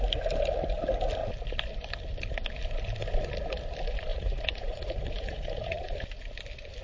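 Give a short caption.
Muffled rushing and sloshing of seawater picked up by a camera held underwater, with faint scattered clicks.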